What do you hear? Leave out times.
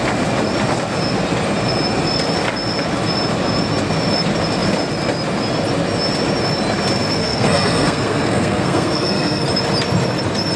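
Wirtgen W250i cold milling machine running under load, its drum grinding up old asphalt while the conveyor drops the millings into a dump truck bed. A backup alarm beeps steadily through the later part.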